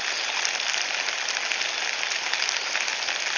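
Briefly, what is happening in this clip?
Steady rain falling on a carpet of fallen leaves: an even hiss with many small drop taps throughout.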